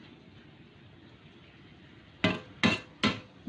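Metal spatula clanking against a steel wok as chicken is stirred: three sharp knocks in quick succession about two and a half seconds in, then a softer one just before the end.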